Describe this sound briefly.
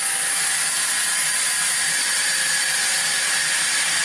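Sawmill band saw cutting along a timber beam: a steady hissing rasp of the blade in the wood over a constant high whine, running without a break.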